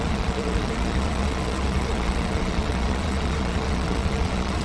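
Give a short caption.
Scania R tractor unit's diesel engine idling steadily.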